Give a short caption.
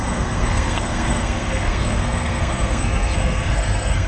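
Motors of a radio-controlled scale model catamaran ferry running over a steady rushing background.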